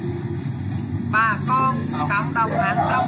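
A steady low engine hum, with high-pitched voices crying out in a string of short rising-and-falling calls starting about a second in.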